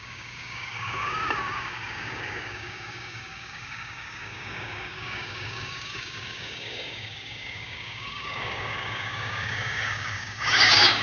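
Traxxas TRX4 Sport RC crawler's electric motor and drivetrain whining, rising and falling with the throttle, then a loud splash about ten and a half seconds in as the truck drives into shallow water.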